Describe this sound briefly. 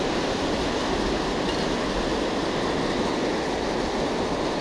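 Surf washing onto the beach.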